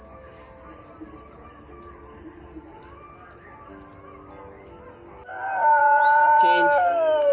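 A long, drawn-out animal call starting near the end, held on one pitch and then sliding down as it fades.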